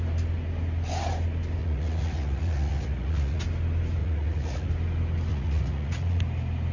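Semi truck's diesel engine idling steadily, with a short burst of air hiss about a second in and a few light clicks later on.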